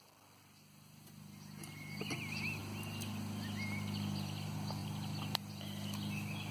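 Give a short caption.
Outdoor ambience with birds chirping.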